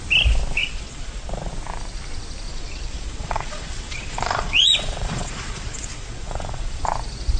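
Lesser sandhill crane family calling: short, high, rising peeps from the colts, scattered through, the loudest about four and a half seconds in, among low, pulsed, purring trills.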